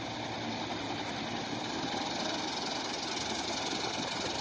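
New Holland combine harvester running as it cuts wheat: a steady engine and machinery noise that grows slightly louder over the first couple of seconds as the machine comes closer.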